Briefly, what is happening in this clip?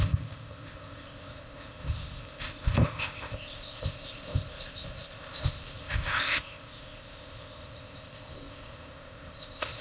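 Knife cutting through a baked pancake crust and knocking on a wooden board.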